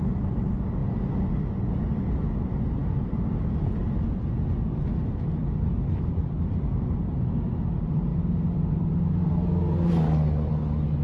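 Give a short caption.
A car driving, its engine and tyre noise heard from inside the cabin as a steady low drone.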